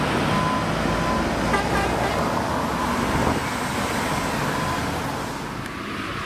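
Scania P280 fire engine's diesel engine running as it pulls away, over a steady rumble of road traffic. The sound drops a little about five and a half seconds in.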